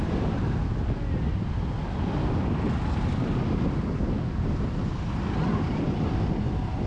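Wind buffeting the microphone in a steady low rumble, over the wash of surf on the beach.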